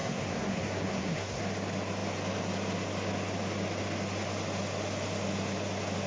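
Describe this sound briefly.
Truck-mounted water-well drilling rig running steadily while water is blown out of the borehole: a constant low engine drone under a loud, even hiss of spraying and gushing water.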